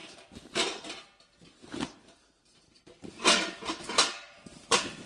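Fabric carry bag rustling and swishing in several bursts as it is worked up over a stainless-steel fire pit, with a couple of sharp knocks among them.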